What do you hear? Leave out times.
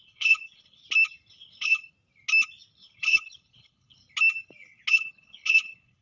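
Grey francolin calling.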